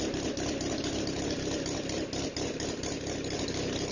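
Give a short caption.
ROTO 170 cc horizontally opposed four-cylinder four-stroke model aircraft engine turning a 30 x 12 wooden propeller.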